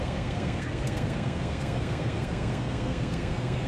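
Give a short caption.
Steady low background hum with an even rushing noise, broken by a few faint light clicks of small metal parts being handled.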